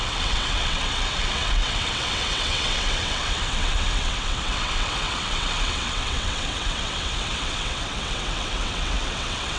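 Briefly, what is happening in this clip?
Steady rush of water pouring through the dam, with wind buffeting the microphone in low gusts.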